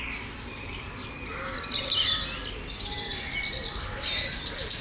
Soundscapes > Nature
An evening recording in a garden of a B&B in the Lake District.
birds, field, ambience, garden, recording, wind, gentle, sheep